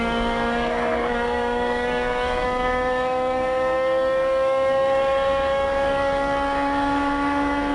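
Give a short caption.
2008 Honda Civic Si race car's four-cylinder engine heard from inside the cabin at full throttle, its revs climbing slowly.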